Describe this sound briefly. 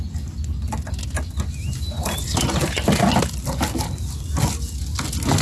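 Wire-mesh crab trap handled while small fish are pushed and tied into it as bait.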